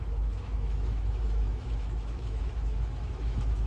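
Steady low background hum with no distinct events.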